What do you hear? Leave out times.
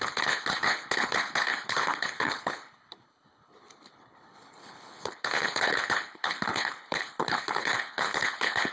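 Strings of Cutting Edge ladyfinger firecrackers going off in rapid, dense runs of small sharp cracks.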